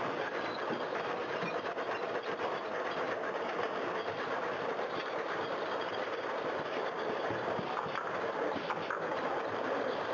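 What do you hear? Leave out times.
Automatic multi-nozzle ink filling machine running: a steady mechanical clatter with scattered clicks.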